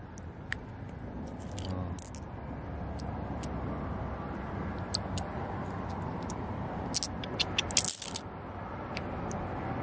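Small hard pieces (shells, stones and glass pebbles) clicking and scraping against each other as a hand sifts through them in shallow water, over a steady low rushing noise. The clicks come scattered, then in a quick cluster about three-quarters of the way through, the loudest near eight seconds in.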